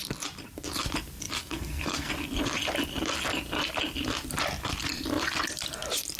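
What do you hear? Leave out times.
Close-miked chewing of a big mouthful of rice with spicy stir-fried small octopus (nakji bokkeum) and seasoned bean sprouts.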